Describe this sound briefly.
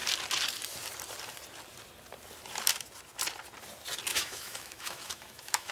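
Thin Bible pages being turned by two people, rustling and crinkling in quick irregular swishes.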